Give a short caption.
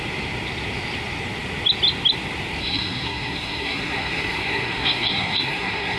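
Wild birds chirping, short high calls scattered throughout, over steady outdoor background noise with a thin constant high tone.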